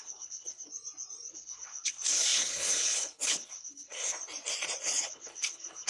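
Eating by hand: fingers working rice on a plate and chewing. A rasping rub comes about two seconds in and lasts about a second, with a few small clicks, over a steady high pulsed chirping.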